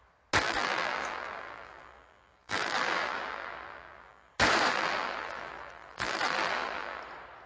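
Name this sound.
pistol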